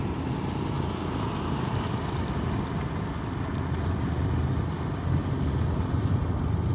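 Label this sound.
car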